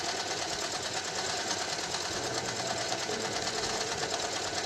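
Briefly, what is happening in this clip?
Domestic electric sewing machine fitted with a darning foot, running steadily at speed and stitching continuously as it darns a tear in the fabric.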